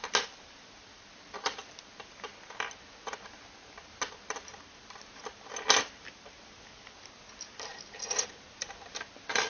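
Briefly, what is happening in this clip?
Small metal and plastic Beyblade top parts clicking and clinking as the Fang Leone 4D fusion wheel is turned and fitted together.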